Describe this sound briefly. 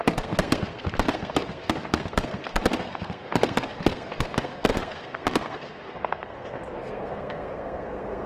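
Lesli Big Blue Box, a 90-shot 25 mm fireworks cake, firing in quick succession: rapid launch thumps and star bursts over a steady hiss.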